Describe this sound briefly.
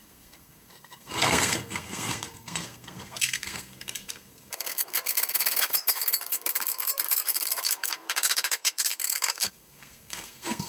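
Rust being scrubbed and scraped off a cast iron pan by hand.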